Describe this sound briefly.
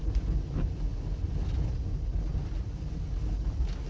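Car engine and tyre noise on a wet road, heard from inside the cabin as a steady low rumble, with a few light knocks now and then.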